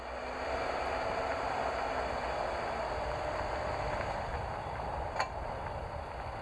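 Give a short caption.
A vehicle driving on a paved road: steady engine and tyre noise.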